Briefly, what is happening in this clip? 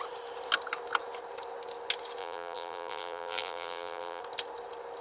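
Scattered sharp clicks and light rattles of an LS engine's fuel-injector wiring sub-harness being handled and its plastic connectors pressed onto the injectors, over a steady hum.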